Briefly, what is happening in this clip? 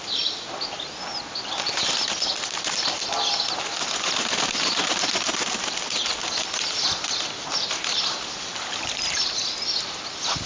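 Turkish tumbler pigeons flapping their wings in three main bouts, with faint high bird chirps throughout.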